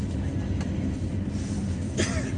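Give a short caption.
Airbus A350-900 cabin noise while taxiing: a steady low rumble from the jet's engines at taxi power, with light clicks and rattles.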